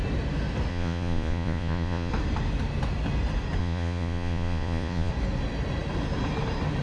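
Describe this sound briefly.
Empty coal hopper cars of a long freight train rolling past.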